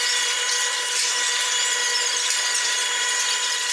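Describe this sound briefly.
Rotary milking parlour machinery running: a steady mechanical whine of several constant tones over a hiss, unchanging throughout.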